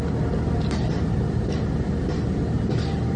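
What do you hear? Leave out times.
Steady low mechanical hum of a frozen-drink (slushie) machine and store machinery while slush is dispensed into a plastic cup.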